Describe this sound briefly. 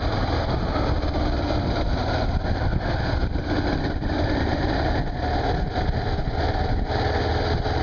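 Motorcycle engine running under way, with wind on the microphone. The engine's pitch climbs slowly as it accelerates.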